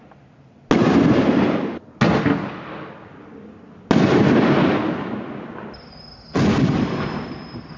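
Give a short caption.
Reloadable 5- and 6-inch canister firework shells firing from mortar tubes and bursting overhead.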